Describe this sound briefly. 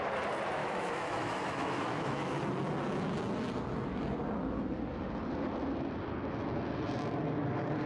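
Jet engine noise from a USAF Thunderbirds F-16 climbing away overhead.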